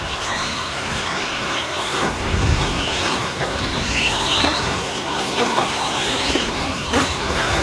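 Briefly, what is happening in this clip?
Several 1/10-scale 2WD short course RC trucks racing, their electric motors whining in many overlapping pitches that keep rising and falling as they accelerate and brake. Scattered clicks and knocks run through it.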